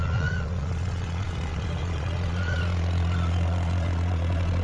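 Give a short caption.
Ghazi tractor's diesel engine running hard under load while pulling a disc harrow through soil.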